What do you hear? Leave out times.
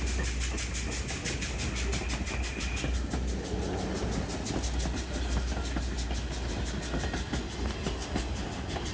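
Passenger coaches and the tender of Norfolk & Western steam locomotive 611 rolling past close by: a steady low rumble with the wheels clicking rapidly over the rail joints.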